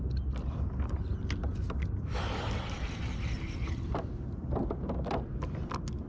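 Spinning fishing reel and rod being worked: scattered sharp mechanical clicks and a hiss lasting about a second and a half near the middle, over a steady low rumble.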